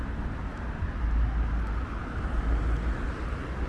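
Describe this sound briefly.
Street ambience of passing road traffic: a steady wash of traffic noise with a heavy, uneven low rumble.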